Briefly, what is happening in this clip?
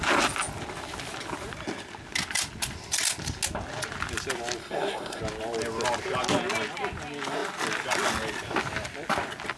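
Scattered gunshots at a shooting range, single sharp reports at irregular intervals, with people talking in the background.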